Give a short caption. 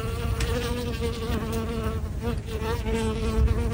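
A flying insect buzzing close by.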